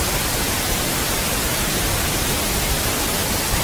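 Steady hiss with a low rumble underneath.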